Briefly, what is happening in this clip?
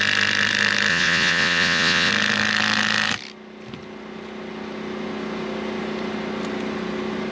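A steady engine-like hum runs throughout, with a few faint knocks.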